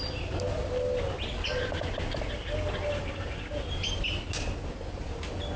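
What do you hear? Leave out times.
Garden birds chirping and calling, many short notes overlapping, over a low steady background.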